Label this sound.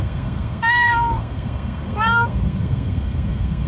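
cat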